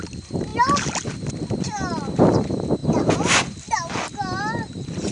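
Wet mud splashing and sloshing as a child moves sticks and body through a flooded paddy, with a child's voice giving several short calls that swoop up and down in pitch.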